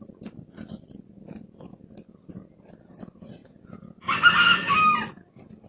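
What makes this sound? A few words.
rooster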